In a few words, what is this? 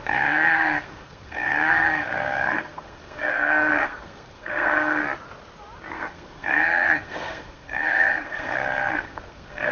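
tamaraw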